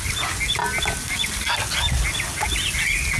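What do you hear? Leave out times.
Chickens clucking and calling in the background, many short calls in quick succession, over a low steady rumble.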